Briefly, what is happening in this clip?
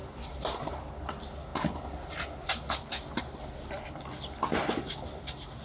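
Tennis rally on a clay court.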